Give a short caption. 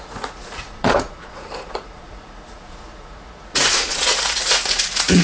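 A few light knocks of a cardboard box being handled.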